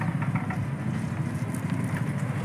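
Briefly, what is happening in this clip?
Auto-rickshaw engine running as it drives along the street.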